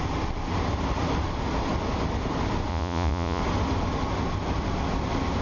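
Steady drone of a light aircraft's engine and propeller with rushing wind, heard from inside the cabin in flight.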